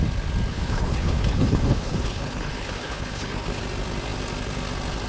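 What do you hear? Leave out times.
T-40AM tractor's diesel engine running steadily as the tractor drives slowly over rough ground.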